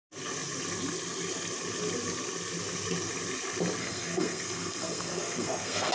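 Chicken and potatoes cooking in a steel kadai over a gas flame, a steady wet sizzle and hiss as the masala is fried down, with a few small clicks and one loud metal clatter near the end.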